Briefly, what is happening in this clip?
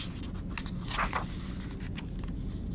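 Paper page of a picture book being turned by hand: a few light taps and soft rustles of paper.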